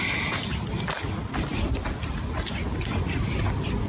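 Footsteps and light rustling over dirt and dry leaves, with scattered soft clicks, as a dog is walked on a leash.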